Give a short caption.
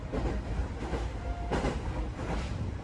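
Interior sound of an electric commuter train running at speed.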